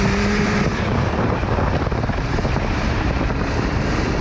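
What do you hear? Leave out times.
480cc Yamaha Phazer snowmobile engine in a go-kart running hard at road speed, its pitch rising and falling several times as the kart slows for a bend and accelerates again. Heavy wind rush over the microphone runs under the engine.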